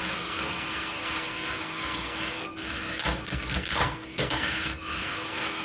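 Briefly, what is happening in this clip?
LEGO Spike Prime robot motors whirring steadily as the Rubik's Cube solver works the cube.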